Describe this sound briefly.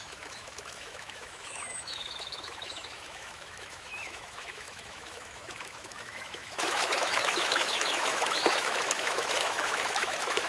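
Shallow river rapids rushing over stones.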